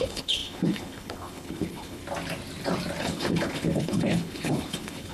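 Aquarium water being siphoned through a hose into a canister, with faint, irregular little gurgles and splashes.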